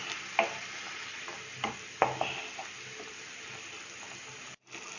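Onion paste frying in oil in a nonstick pan, a faint steady sizzle, with a spatula stirring and knocking against the pan a few times in the first half. The sound cuts out for a moment near the end.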